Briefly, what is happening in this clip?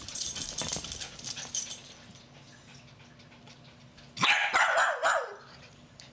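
Two dachshunds playing rough.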